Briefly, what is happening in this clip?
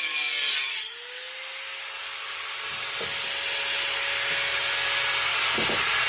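Angle grinder cutting through metal roof-frame tubing.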